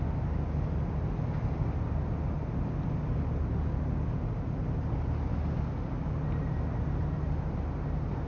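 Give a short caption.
Steady low rumble of harbour background noise, swelling and easing slowly, with no distinct events.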